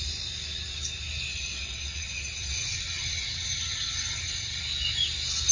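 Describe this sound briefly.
Dense, high-pitched insect chorus buzzing steadily.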